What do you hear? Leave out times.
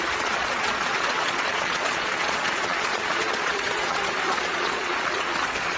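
Audience applauding steadily, many hands clapping without letting up.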